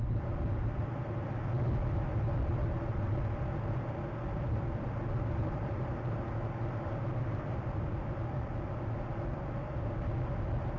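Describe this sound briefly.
Wind buffeting an outdoor camera microphone.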